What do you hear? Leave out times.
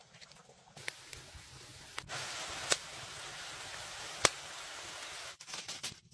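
Hot oil sizzling as food deep-fries in a cast-iron pot, in stretches broken by cuts.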